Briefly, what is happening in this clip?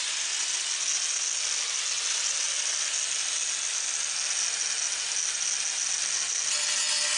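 Angle grinder with a cutoff wheel cutting into the top of a steel beer keg.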